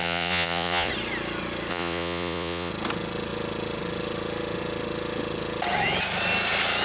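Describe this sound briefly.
Portable generator running steadily throughout.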